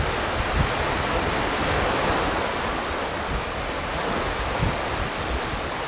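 Steady wash of surf on a sandy beach, with wind buffeting the microphone in low gusts.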